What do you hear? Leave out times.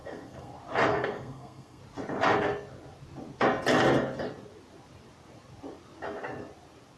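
Irregular knocks and clatters of things being handled and set down, a dozen or so, some with a short ring.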